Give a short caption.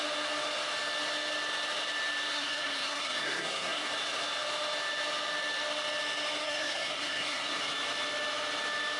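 Twin 4.5 kW HSD electric spindles of a CNC router running at speed while machining hinge recesses in wooden doors.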